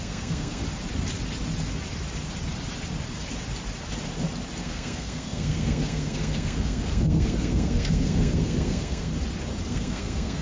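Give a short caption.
Heavy rain falling steadily, with rolling thunder.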